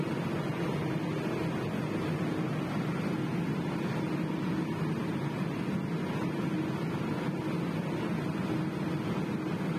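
Steady drone of an industrial belt dryer running, with its gas burner firing and its circulation fans turning, and a steady low hum underneath.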